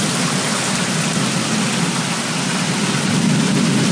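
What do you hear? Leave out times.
Steady rain falling in a thunderstorm.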